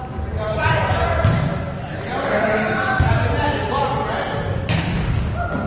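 Volleyball rally in an echoing gym: a few sharp smacks of hands hitting the ball, the hardest about five seconds in, under shouting voices.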